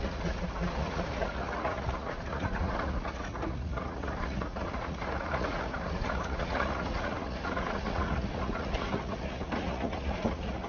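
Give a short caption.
1924 Minneapolis steam traction engine working under load on a short hill climb: a steady mechanical clatter of its running gear and exhaust.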